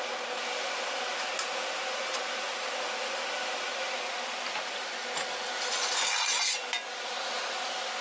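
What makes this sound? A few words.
metal plate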